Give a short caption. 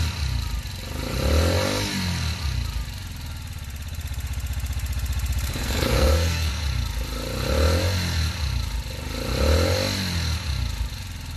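Lifan 150cc single-cylinder four-stroke fuel-injected engine idling steadily.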